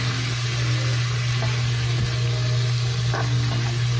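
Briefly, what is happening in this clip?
Broccoli and spinach sizzling and steaming in a hot nonstick skillet after a splash of water.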